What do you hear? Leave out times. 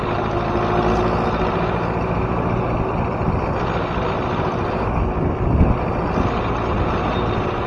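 Ursus C-355 tractor's two-cylinder diesel engine running steadily under load while towing a trailer, with a few knocks.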